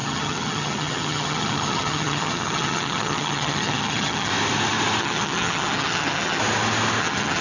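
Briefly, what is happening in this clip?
Heavy truck's diesel engine labouring up a steep grade.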